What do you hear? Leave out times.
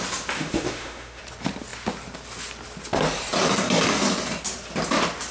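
Cardboard boxes being unpacked by hand: flaps pulled open, cardboard rustling and scraping, and boxes knocked and set down on the kitchen counter.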